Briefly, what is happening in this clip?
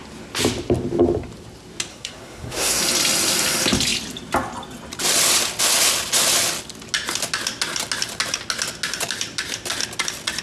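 Carrot being peeled with a Y-shaped vegetable peeler over a plastic bag at the kitchen sink.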